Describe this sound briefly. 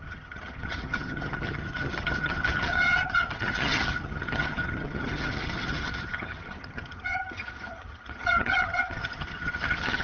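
Mountain bike descending a wet, muddy trail.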